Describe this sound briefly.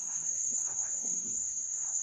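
Steady, high-pitched drone of insects, one unbroken tone held at the same pitch.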